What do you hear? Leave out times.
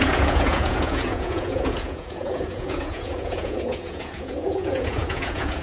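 Several domestic pigeons cooing, with scattered light clicks.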